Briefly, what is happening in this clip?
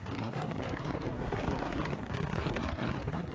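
Loud, steady wind rush from air buffeting through an open car window at road speed, with the car's road noise beneath.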